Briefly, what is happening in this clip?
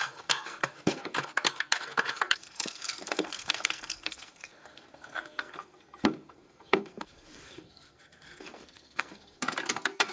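A screwdriver scraping and prying inside a steel catalytic converter shell, and broken pieces of its ceramic core clinking and rattling as they fall into a plastic bucket.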